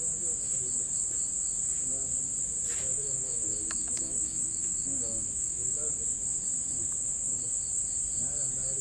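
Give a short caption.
Crickets chirping in a continuous high-pitched chorus, with faint voices underneath.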